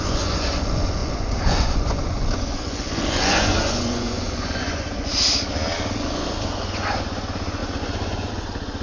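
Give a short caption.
Trail motorcycle engine running under way, heard from the rider's own camera.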